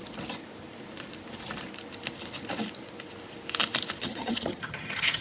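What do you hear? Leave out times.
Plastic zip-top bag crinkling as the back of a kitchen knife is pressed across the flattened minced filling to score it into portions, with light clicks of the blade.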